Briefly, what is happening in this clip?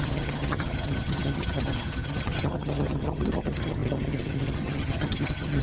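Mountain bike going down a steep, rough trail: a continuous clatter of the bike and its tyres over rocks and dirt, full of small knocks, over a low rumble.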